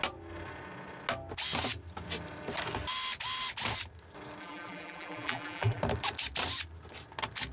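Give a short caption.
Cordless drill running in short bursts.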